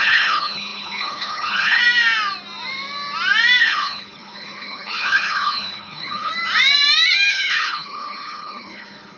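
Cats in a standoff yowling at each other: long, drawn-out caterwauls that rise and fall in pitch, about five in a row roughly a second and a half apart, the last one near the end the longest. This is the threatening yowl cats make before a fight.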